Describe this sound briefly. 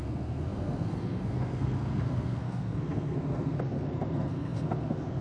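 Caterpillar C13 inline-six diesel of a 2009 NABI 40-SFW transit bus, heard from inside the bus as it drives. The engine note swells and eases off several times.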